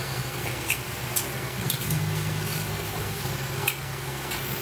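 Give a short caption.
Two people eating grilled chicken and rice with their hands: chewing, lip smacking, meat being torn and fingers clicking on the plate and sauce bowl.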